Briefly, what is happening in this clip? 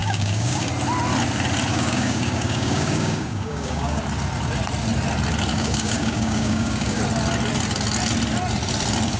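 A mud-bog pickup truck's engine running while the truck sits bogged down in the mud pit.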